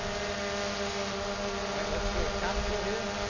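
A multirotor drone hovering, its propellers giving a steady, fairly faint hum of several even tones.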